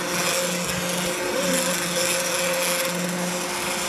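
A small electric motor running steadily, with a low hum under a broad whirring hiss.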